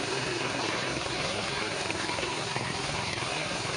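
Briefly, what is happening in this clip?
Small 6.5 hp petrol engine running steadily, driving a rice milling machine, with the mill's mechanism turning along with it.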